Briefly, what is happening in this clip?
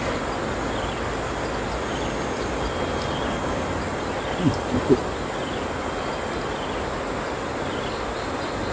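Insects trilling steadily in a high, rapidly pulsing note over a steady outdoor background hiss.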